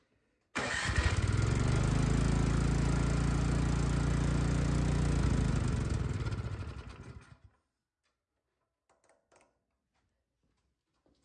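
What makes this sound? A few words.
snowblower engine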